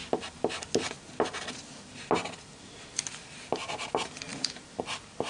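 Corner of a chocolate bar drawing on paper: short scratchy strokes and light taps at an uneven pace, with one sharper tap a little past two seconds in.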